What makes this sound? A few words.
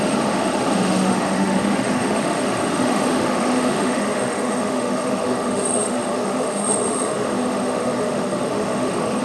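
ambulance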